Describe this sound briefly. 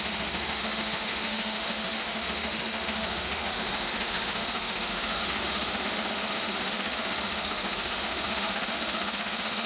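1938 AJS 38/22 racer's 350cc single-cylinder overhead-valve engine, burning methanol, being started on an electric roller starter under the rear wheel and running.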